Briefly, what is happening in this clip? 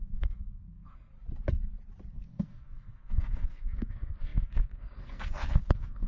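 Scattered knocks, clicks and rustling of a person climbing into and settling in a pickup-style cab seat, over a steady low rumble.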